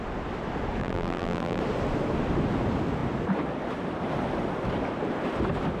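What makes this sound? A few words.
river rapids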